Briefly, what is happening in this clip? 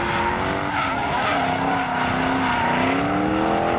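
Drift car engine revving hard, its pitch rising and falling with the throttle, over continuous tyre squeal as the car slides sideways through the corners on smoking tyres.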